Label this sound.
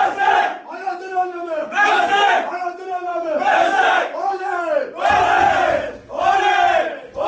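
crowd chant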